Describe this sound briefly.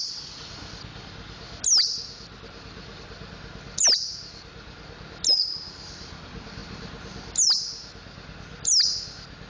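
Mountain white-eye (pleci montanus) calling.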